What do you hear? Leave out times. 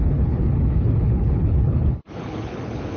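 Steady road and engine rumble inside a car cruising on a highway.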